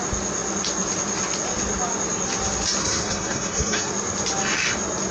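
A steady faint high-pitched whine over a low hum, with a few light clicks and a short rustle about four and a half seconds in as the plastic laptop charger brick is handled.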